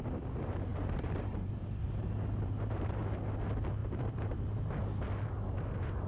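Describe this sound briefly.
Honda Click 125i scooter's single-cylinder engine running steadily as it climbs a steep road with a passenger aboard, under heavy wind buffeting on the microphone.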